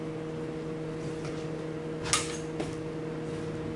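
A steady low hum with a few evenly spaced overtones, with one short hissing noise burst a little after two seconds in and a fainter tick soon after.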